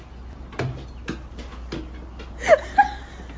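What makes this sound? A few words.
dog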